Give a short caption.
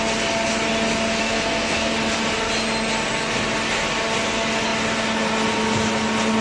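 Horizontal cardboard baler and its feed conveyor running: a steady machine hum from the electric motor and hydraulic pump, with a few held tones over a constant rushing noise.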